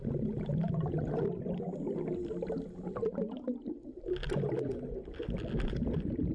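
Scuba divers' exhaled air bubbling and gurgling underwater, heard through a camera's waterproof housing, with a brief lull about three and a half seconds in.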